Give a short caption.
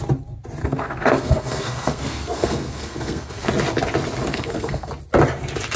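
Rustling and handling of plastic packaging while items are sorted out of a shipping box.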